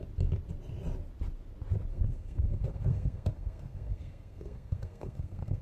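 Irregular soft thumps and taps of fingers working a needle and thread through taut, frame-stretched embroidery fabric, with a few light clicks. The loudest knocks come about half a second and two seconds in.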